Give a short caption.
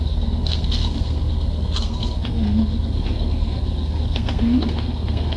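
Potato chips crunched while being eaten: a few sharp crunches, over a loud steady low hum.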